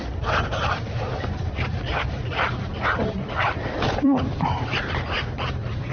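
Felt-tip marker hatching on paper: short scratchy strokes, about two to three a second, as a drawn circle is shaded in.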